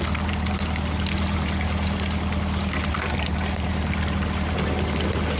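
Outboard motor idling with a steady low hum, with scattered light clicks over it.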